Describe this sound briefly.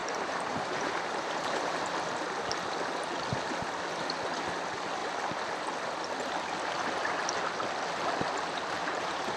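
A stream flowing steadily, a continuous rushing of water, with a few light clicks and taps over it.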